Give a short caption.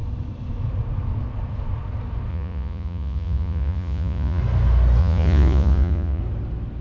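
Wind buffeting the microphone of a camera on a moving bicycle: a steady low rumble.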